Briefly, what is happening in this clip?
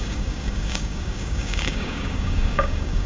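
Light clicks and taps of wooden-handled paintbrushes being handled and knocking together.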